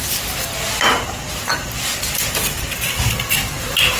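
A few sharp clicks and clinks of kitchen items being handled, the loudest about a second in, over a faint low hum.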